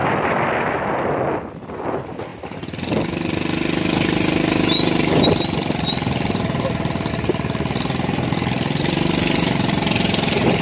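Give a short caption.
Small motorcycle engine running steadily with road and wind noise while riding, its pitch and loudness shifting as it slows and picks up again.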